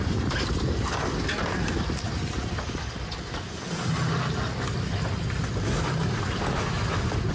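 Boat engine running low and steady, with wind buffeting the microphone. A few brief knocks come about a second or two in.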